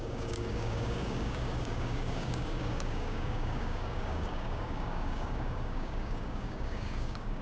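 Steady road-traffic and vehicle noise with a low engine hum, broken by a few faint clicks.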